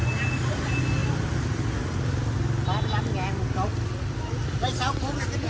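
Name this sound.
motorbike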